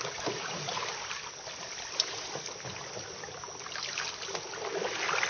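Kayak paddles dipping and water trickling off the blades, a soft, steady splashing that grows a little louder near the end, with one light knock a little past one and a half seconds in.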